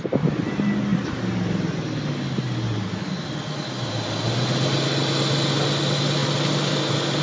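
1997 Chevrolet Camaro SS's LT1 V8 running through an SLP LoudMouth cat-back exhaust: its pitch falls as the car slows to a stop, then it settles into a steady idle about three and a half seconds in.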